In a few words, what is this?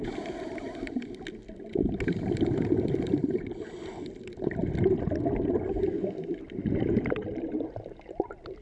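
water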